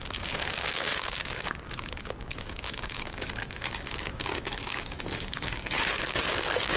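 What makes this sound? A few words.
plastic bag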